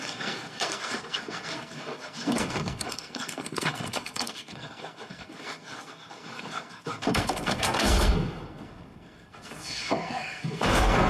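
A man panting and breathing hard, with two loud thuds, one about eight seconds in and one just before the end.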